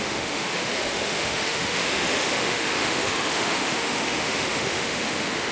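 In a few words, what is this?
wind and surf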